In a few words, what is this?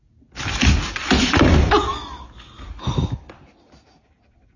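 dog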